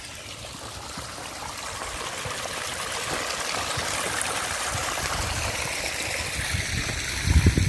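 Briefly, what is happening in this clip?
Water trickling over rocks in a small stream.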